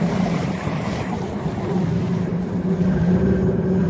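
Outboard motor of a small open boat running steadily, with water washing along the hull and some wind on the microphone.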